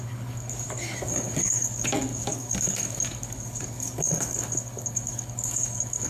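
Cloth blanket rustling and flapping as it is waved, with small patters, scrabbles and light thumps from small monkeys moving on and under it. A thin steady high-pitched tone and a low hum run underneath.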